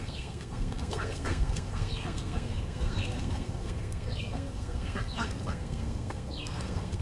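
A bird calls repeatedly, a short high note falling in pitch about once a second, over a steady low rumble.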